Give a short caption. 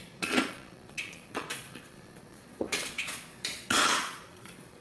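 Cowboy boots stomping on and crushing model train buildings: a long series of crunches and cracks of breaking model pieces at uneven intervals, with debris scraping and crackling underfoot between the stomps.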